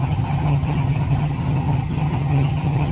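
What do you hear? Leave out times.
A 1969 Chevrolet Camaro's 383 stroker V8 idling steadily.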